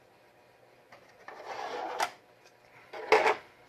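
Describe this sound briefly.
Hard plastic Playmobil toy pieces being handled.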